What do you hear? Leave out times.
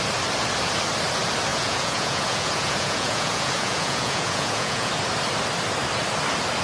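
Storm rain and wind making a steady, even hiss.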